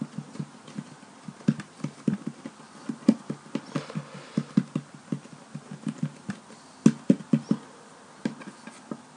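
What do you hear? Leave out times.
Fingertips patting and pressing play dough flat against a wooden tabletop.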